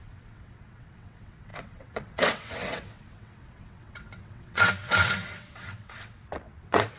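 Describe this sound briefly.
DeWalt cordless drill-driver run in about six short bursts, each spinning up with a rising whine, backing out the screws that hold an outboard motor's lower side cowls.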